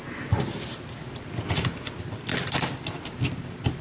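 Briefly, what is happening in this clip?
Small scattered clicks, taps and rustles of paper craft pieces being handled on a tabletop.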